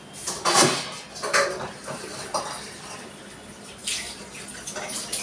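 Steel pot and perforated strainer clattering at a kitchen sink as boiled noodles are drained, with a few sharp knocks early on and water splashing from about four seconds in.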